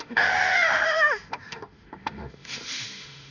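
A man laughing for about a second, the laugh falling away at its end. A short hiss follows near the end, over a faint low steady hum.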